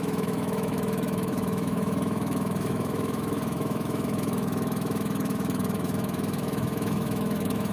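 Engine running steadily on an outrigger fishing boat: a constant, even drone.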